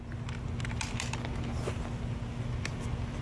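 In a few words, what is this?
BB gun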